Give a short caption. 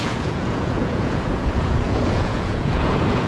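Small surf waves washing up and sliding back over sand right at the microphone: a continuous wash with louder surges.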